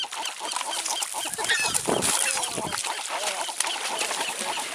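A flock of gulls calling over and over in a rapid clamour, with wings flapping as gulls and brown pelicans crowd in to feed on fish scraps; a louder flurry comes about two seconds in.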